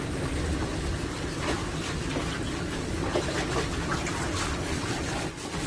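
Steady spray of water from a handheld shower head, running over a dog's coat and splashing into the tub as the dog is washed.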